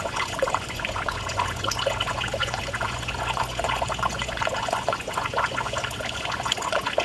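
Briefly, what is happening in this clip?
Thin stream of water pouring from a small fountain spout into a shallow pool: a steady splashing trickle.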